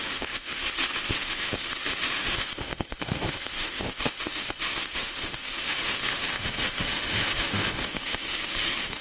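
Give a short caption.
Stick (MMA) arc welding from a Spark 400 MMA DC inverter welder.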